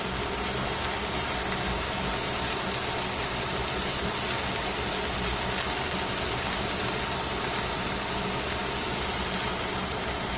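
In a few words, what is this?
sizzling fish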